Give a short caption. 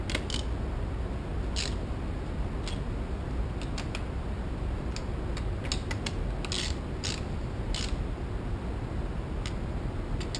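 Hand socket ratchet clicking in short, irregular strokes, some in quick runs, as bolts on a motorcycle cylinder head are turned.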